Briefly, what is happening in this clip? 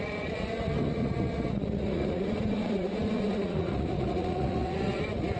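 KZ2 shifter kart's 125 cc two-stroke engine at racing speed, its revs climbing and dropping over and over as the driver works through the gears and brakes for corners.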